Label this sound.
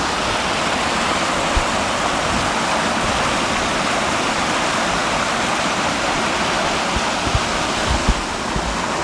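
water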